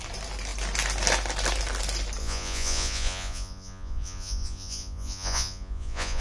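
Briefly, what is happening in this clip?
Clear plastic bag crinkling as it is handled, with small clicks and rattles from the wire leads and connectors inside. The sound comes and goes irregularly, over a steady low hum.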